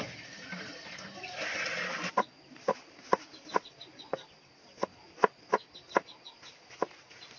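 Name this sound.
knife chopping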